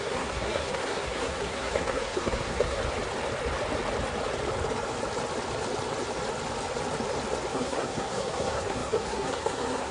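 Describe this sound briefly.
A small muddy stream running and trickling over a shallow drop in its earth bank, a steady unbroken splashing.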